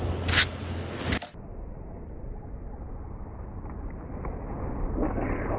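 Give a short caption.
Surf-casting rod swung overhead in a cast.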